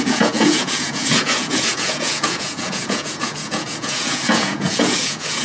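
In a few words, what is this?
track cleaning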